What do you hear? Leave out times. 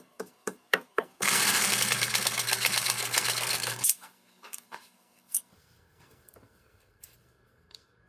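Several sharp hammer taps.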